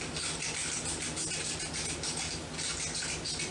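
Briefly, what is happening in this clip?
Scissors cutting a piece of paper, a run of faint, repeated snips.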